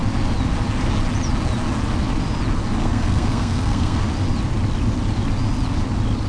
Green Ln, Malton, UK - bee swarm ...
bee swarm ... SASS to Zoom F6 ... bees swarming on the outside of one of the hives ...
England, United Kingdom, 10 July 2020, 06:27